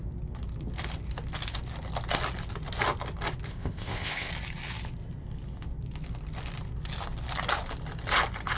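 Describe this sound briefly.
Foil trading-card pack wrapper crinkling and tearing as it is opened by hand and the cards are pulled out.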